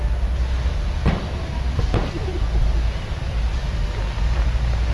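Aerial firework shells bursting: two bangs less than a second apart, over a constant low rumble.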